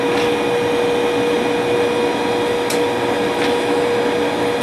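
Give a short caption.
British Rail Class 92 electric locomotive standing with its onboard equipment running: a steady machine hum with one strong, constant tone.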